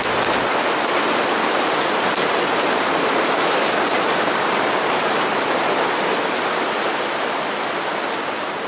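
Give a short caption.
Steady rain falling.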